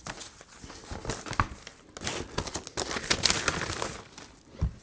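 Paper record sleeve rustling and crinkling as a vinyl record is slid out of it, with scattered light clicks and a soft thump near the end.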